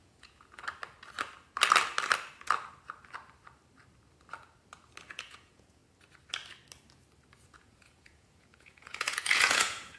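Hard plastic toy pieces clicking and clattering as they are handled, with a dense run of clicks about two seconds in and a louder rustling clatter near the end.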